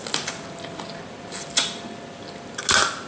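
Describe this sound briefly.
Close-up eating sounds of a person eating prawns: scattered sharp mouth smacks and crunches while chewing, about six in all.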